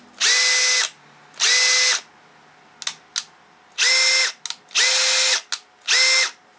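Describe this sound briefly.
Makita XFD11 18V brushless cordless drill-driver run in about nine short trigger bursts, each spinning up to a steady high whine and winding down, with a few small clicks between bursts. It is a test run of the drill after cleaning and reassembly.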